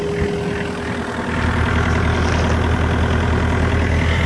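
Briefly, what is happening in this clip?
Diesel engine of a Komatsu PC50MR-2 midi excavator idling steadily.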